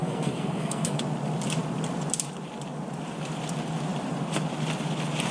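Steady rain and wind noise, with a handful of sharp cracks and knocks scattered through as sticks and the tarp are handled.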